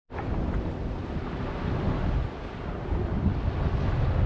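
Small waves washing onto a sandy beach, a steady surf with wind rumbling on the microphone. The sound drops out completely for a moment at the very start, then resumes.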